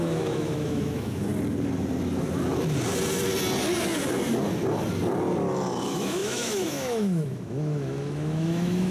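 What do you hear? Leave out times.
Many motorcycles riding past one after another in a column, engines running and revving, the pitch of each falling as it passes.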